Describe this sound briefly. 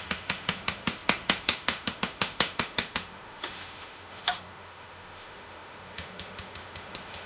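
Seasoning shaken from a spice shaker over pork steaks in a steel bowl.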